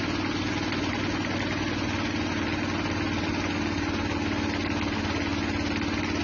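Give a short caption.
Small petrol engine running steadily as it drives a horizontal feed-pellet mill.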